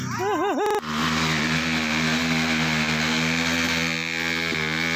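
Dirt bike engine held at high, steady revs for several seconds, after a short burst of rising and falling revs in the first second.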